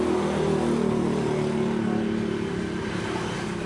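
An engine running steadily, its pitch drifting slightly, slowly getting quieter.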